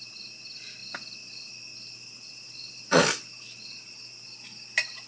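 Crickets chirping in a steady chorus, a fast pulsing trill over a thinner steady high tone. A short, loud burst of noise breaks in about three seconds in.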